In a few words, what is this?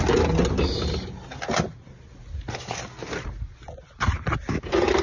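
paper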